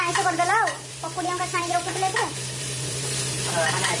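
Food sizzling and frying in a pan on a gas stove while a metal spatula stirs and scrapes it. A voice is heard over it at times, mostly in the first half.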